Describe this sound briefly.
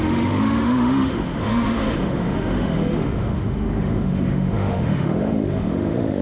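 Dirt bike engine revving up and down while being ridden, its pitch rising and falling again and again with the throttle and gear changes.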